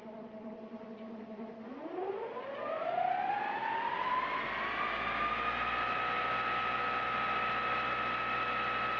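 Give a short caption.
Car alternator converted into an e-bike motor, driving a toothed-belt reduction pulley.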